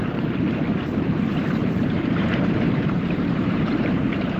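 Steady rumbling noise of wind and water, with no horn or whistle sounding.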